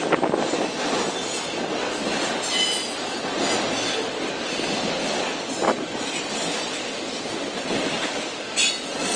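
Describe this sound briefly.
BNSF intermodal freight train, flatcars loaded with semi-trailers, rolling past with a steady rumble of wheels on rail. Sharp clanks and knocks come now and then.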